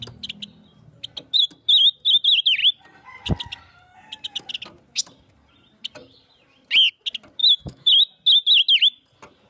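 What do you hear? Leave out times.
Silver-eared mesia (pancawarna) calling and singing in repeated bursts: short quick phrases and rapid high trills.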